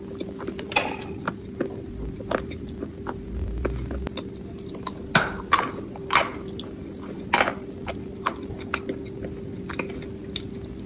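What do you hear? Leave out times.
Close-miked wet mouth sounds.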